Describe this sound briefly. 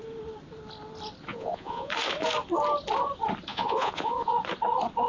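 Hens clucking softly in a run of short, low calls while pecking at pizza, with a few sharp taps of beaks striking the crust.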